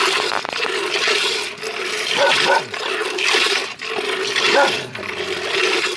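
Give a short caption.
Jets of milk squirting into a steel bucket as a water buffalo is milked by hand, in a steady rhythm of alternating squeezes.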